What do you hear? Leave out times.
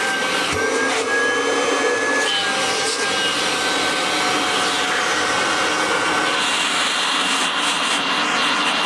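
Kirby Heritage 2 vacuum cleaner running with its hose on for a suction test.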